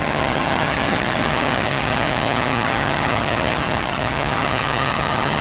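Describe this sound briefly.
Steady, loud outdoor noise of airliner jet engines mixed with road traffic.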